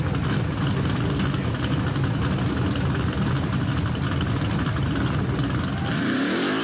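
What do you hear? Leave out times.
Rock bouncer buggy's engine revving hard under load on a steep hill climb. Its pitch rises and falls over and over, with several sudden throttle lifts where the sound drops out.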